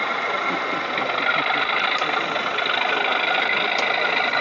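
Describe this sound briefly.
Sound-fitted model Class 37 diesel locomotive, its English Electric engine sound played through a small onboard speaker, running steadily.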